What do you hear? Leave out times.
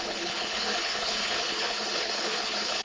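Weisan WM210F400 benchtop metal lathe running with its spindle at about 1300 rpm, a steady whir with scraping as the cutter works a galvanized steel pipe.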